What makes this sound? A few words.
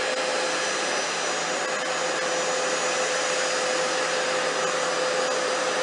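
jet engine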